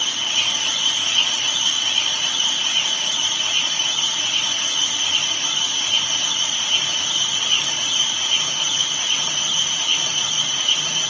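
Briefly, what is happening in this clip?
Metal lathe running steadily, with a continuous high-pitched squeal from the tool working the metal.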